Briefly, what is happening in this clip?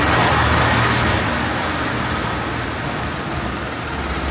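Small trucks and vans driving past close by.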